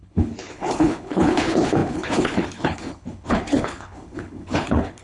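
Potting soil poured from a clear plastic tub into a plant pot: irregular rustling and pattering with short scrapes of plastic.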